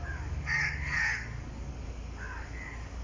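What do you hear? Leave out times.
Crows cawing over and over, short harsh calls often two or three in quick succession.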